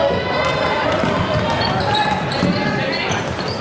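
Live gym sound of a basketball game: sneakers squeaking on the hardwood court, the ball bouncing and the crowd's voices in the hall.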